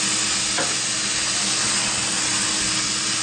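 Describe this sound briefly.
Vacuum cleaner motor running steadily, a loud even rush of air over a low hum, as it draws wood gas through the gasifier and filter to purge them.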